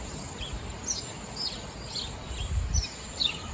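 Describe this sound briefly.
A flock of cedar waxwings calling.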